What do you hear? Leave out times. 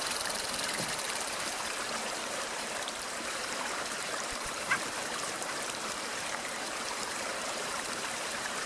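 Steady rushing of a flowing stream, an even hiss of water with a couple of small shifts in level.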